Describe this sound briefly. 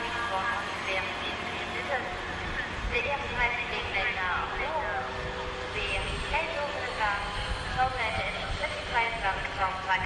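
Indistinct voices over an NS Koploper electric multiple unit running into a station platform.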